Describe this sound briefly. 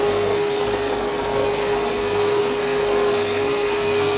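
Stretch film cast film production line running.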